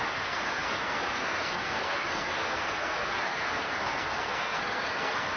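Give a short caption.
Audience applauding.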